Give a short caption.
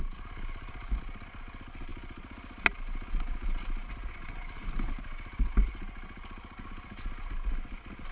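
Dirt bike engine running under a rider, its revs rising and falling as it climbs a rough trail.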